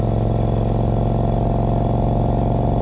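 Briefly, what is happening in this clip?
Morgan 3 Wheeler's air-cooled S&S V-twin running at a steady cruise, heard from the open cockpit: a steady low drone whose pitch barely changes.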